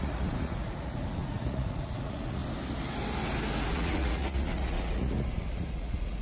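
A heavily loaded cargo truck's diesel engine drones low as the truck passes close by. It grows loudest about three and a half to four and a half seconds in, with a brief high squeal as it goes past, then fades away.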